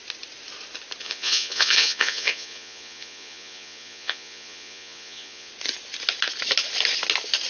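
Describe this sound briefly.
Paper and packaging being handled and crinkled in irregular bouts of rustling, with a few sharper crackles.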